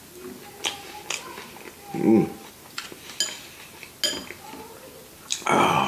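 Chopsticks clinking against ceramic bowls, with short ringing clinks about three and three and a half seconds in, over mouth noises of chewing. A short low hummed "mm" comes about one and a half seconds in, and another short voiced sound near the end.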